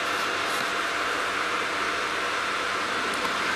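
A small cooling fan running with a steady, even whir and no change in speed.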